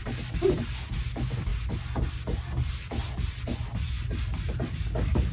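Gloved hand wiping whitewash across a stripped wooden tabletop, a soft rubbing in quick back-and-forth strokes at about three a second.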